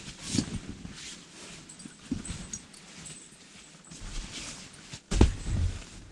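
Rustling and handling of dry bags and bedding in the doorway of a canvas tent, with a couple of soft thumps as gear is set down, the loudest about five seconds in.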